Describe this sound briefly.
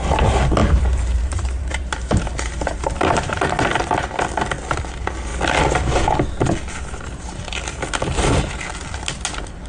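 Reformed gym chalk blocks crunching and crumbling under the fingers as chunks are squeezed and broken off, in irregular runs of dry crackly crunches.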